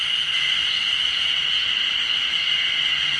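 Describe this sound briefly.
Steady, high-pitched insect chorus, with a few short bird chirps in its first part.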